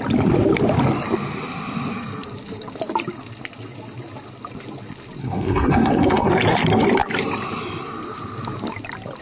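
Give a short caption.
Scuba diver breathing through a regulator underwater.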